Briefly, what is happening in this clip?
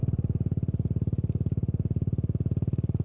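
Exhaust note of a Yamaha SR400's single-cylinder four-stroke engine through a Goods tapered-cone slip-on muffler, running steadily under way.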